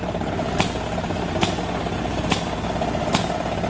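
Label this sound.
stationary engine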